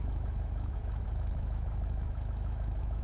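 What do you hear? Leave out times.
Single-engine light aircraft's piston engine and propeller running steadily at low power, with a heavy low rumble from a camera mounted outside on the tail.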